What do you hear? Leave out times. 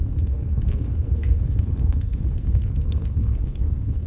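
Wood fire burning in a fireplace: a steady low rumble of flames with frequent, irregular sharp crackles and pops from the burning logs.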